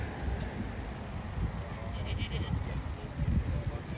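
Outdoor ambience between songs: wind rumbling on the microphone under faint crowd voices, with a brief high-pitched cry from a young child about two seconds in.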